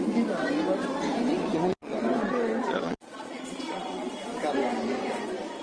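Indistinct chatter of several people talking at once, broken by two abrupt cuts about one and a half and two and a half seconds in.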